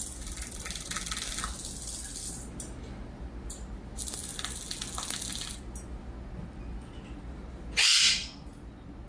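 Guianan toucanet bathing in a small steel water bowl: two bouts of splashing of about two seconds each, then one short, loud burst about seven and a half seconds in.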